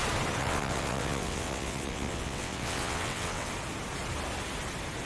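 Thunderstorm: a continuous low rumble of thunder under a steady hiss of rain, cutting off suddenly near the end.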